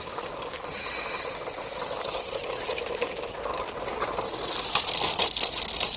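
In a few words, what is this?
footsteps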